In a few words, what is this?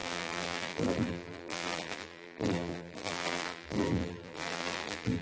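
fireworks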